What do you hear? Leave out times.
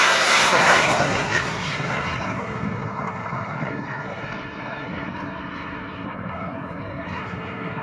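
Twin F414 turbofan engines of an F/A-18F Super Hornet at full afterburner as the jet passes low and climbs away.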